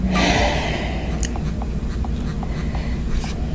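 A person breathes out once, then a few faint soft clicks follow.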